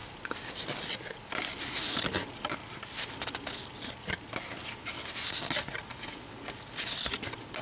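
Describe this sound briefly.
Stack of cardboard baseball trading cards being flipped through by hand: cards sliding against one another with irregular rustles and sharp little flicks.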